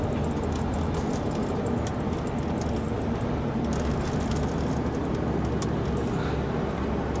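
Steady engine and road noise heard inside a moving truck's cab: a continuous low drone with scattered light ticks.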